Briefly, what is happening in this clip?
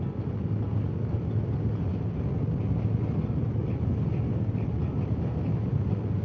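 Touring motorcycle cruising steadily at road speed.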